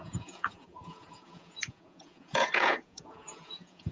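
A few light clinks and clicks of small objects being handled, then a louder clattering burst, in two quick parts, about two and a half seconds in.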